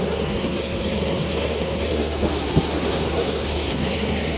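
Heavy rain pouring down, a steady, even hiss with no let-up.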